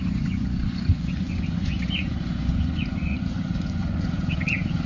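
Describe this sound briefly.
Steady low hum of a motor vehicle engine, with a few short high chirps over it.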